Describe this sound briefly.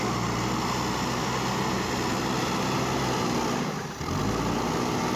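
JCB 3DX backhoe loader's diesel engine working, its pitch rising and falling with the throttle, with a few brief drops in the sound.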